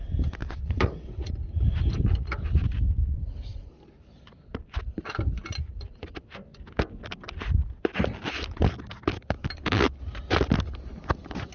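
A steel combination wrench clinking and scraping on a starter mounting bolt as it is tightened: irregular sharp metallic clicks, thicker in the second half, with a dull rumble over the first few seconds.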